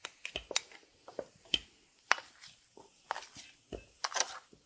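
Kitchen clatter of cooking utensils: irregular light clicks and knocks at the stove and a wooden board where chapati dough is being rolled out with a rolling pin.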